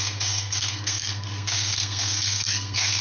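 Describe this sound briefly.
Aerosol spray-paint can hissing in many short, rapid spurts as it paints a plastic headlight reflector and shroud, over a steady low hum.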